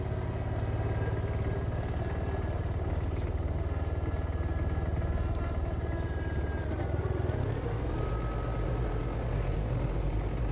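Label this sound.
garden tractor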